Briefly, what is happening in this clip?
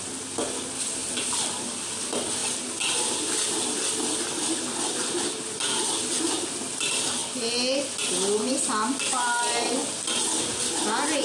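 Food sizzling in hot oil in an aluminium wok while a metal spatula stirs it, scraping the pan and clinking against it at irregular moments over the steady hiss of the frying.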